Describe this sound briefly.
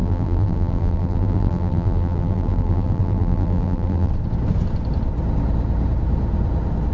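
Isuzu Gala III coach's 12PE1 V12 diesel engine running under way at a steady engine speed, heard from on board with road noise.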